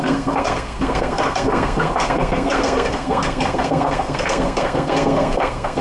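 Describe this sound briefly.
Hand screwdriver driving a screw through a metal towel-bar bracket into a molly wall anchor: a dense run of short scraping clicks and creaks as the screw turns.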